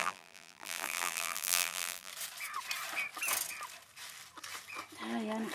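Young hens calling in many short, high chirping clucks, with rustling of the plastic sheet over their coop.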